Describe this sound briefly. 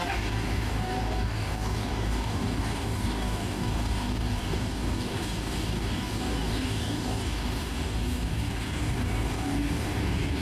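Volvo EC210D hydraulic excavator's diesel engine running steadily as it digs soil.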